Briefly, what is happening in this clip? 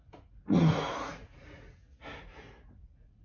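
A man's forceful grunting exhalations of effort, one with each repetition of an X3 resistance-band bar exercise.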